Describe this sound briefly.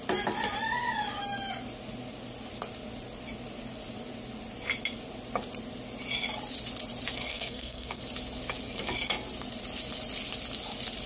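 Pork belly pieces and ginger strips sizzling in hot oil in a nonstick pan, with a wooden spatula stirring and now and then clicking against the pan.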